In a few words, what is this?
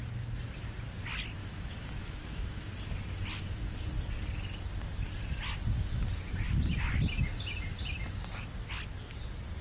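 birds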